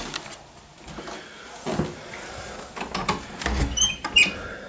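Footfalls and light knocks in an old wooden house, with a few short high squeaks about four seconds in.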